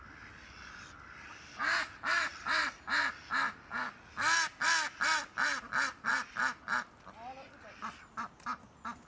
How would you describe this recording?
Walking Festival of Sound, 13 October 2019, Ducks at Ouseburn Farm, mono recording (saved as Stereo file), DPA4060, Sound Devices MixPre6, Location: Ouseburn Farm, Ouseburn, Newcastle upon Tyne, 54.975419, -1.590951